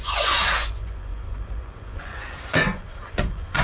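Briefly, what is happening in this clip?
Masking tape being pulled off the roll in several long zipping strokes and pressed along the edges of a wooden panel board. Rubbing from the board being handled, with a couple of knocks on the bench.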